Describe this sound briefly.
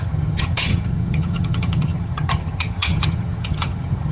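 Sharp plastic clicks from a shopping cart's coin-operated chain lock as a token is pushed into the slot and worked by hand: about five separate clicks.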